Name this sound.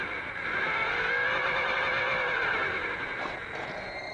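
RC toy motor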